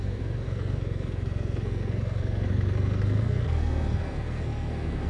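BMW R1200RT flat-twin boxer engine running while the motorcycle rides along, a steady low drone that builds slightly and then falls back about three and a half seconds in.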